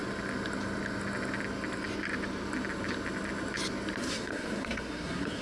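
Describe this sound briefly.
Electric oven running with a steady hum.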